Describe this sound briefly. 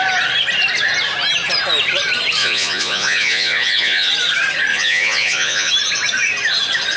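Many caged white-rumped shamas (murai batu) singing at once, a dense, unbroken mass of overlapping whistles, chirps and rapid trills.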